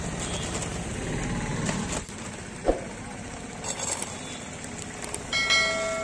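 Plastic packet of frozen sweet corn being handled, with a sharp click about halfway through and a few smaller clicks after. Near the end the frozen kernels are tipped into a steamer pot, a short rattle followed by a ringing metallic tone from the struck metal pot.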